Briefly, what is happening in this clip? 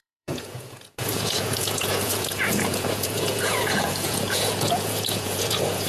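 A Shetland sheepdog bitch in labour panting, with scattered soft clicks and rustles as she moves on the towels.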